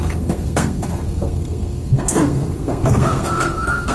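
A few light clicks and knocks from a chrome-plated car radiator grille being handled and turned over on a towel. In the last second a thin, steady whistle-like tone comes in.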